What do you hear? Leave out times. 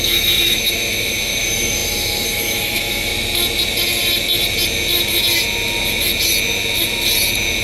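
Handheld rotary tool running with a steady high-pitched whine, its small round burr grinding away at a piece of XPS foam to thin it down, with short irregular scratching whenever the bit bites in.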